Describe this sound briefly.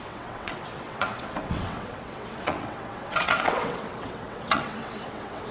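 Sharp metallic clicks and clanks at irregular intervals.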